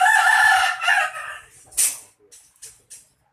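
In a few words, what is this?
rooster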